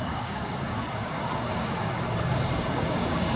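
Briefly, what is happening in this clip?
Steady low outdoor rumble that slowly grows louder.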